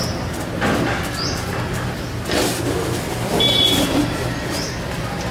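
A steady low hum with scattered clicks and a few short high chirps, and a single sharp knock about two and a half seconds in.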